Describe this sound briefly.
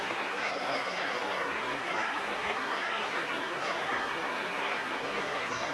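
Outdoor ambience: a steady, even hiss with faint, short bird chirps scattered throughout.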